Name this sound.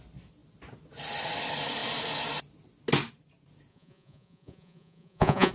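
kettle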